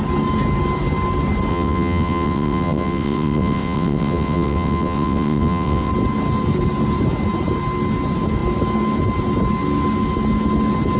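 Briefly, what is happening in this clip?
Passenger boat's engine running steadily under way: a low drone with a constant high whine above it, over wind and water rushing past the hull.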